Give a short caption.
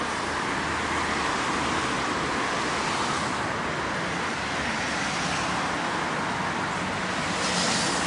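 Steady road traffic.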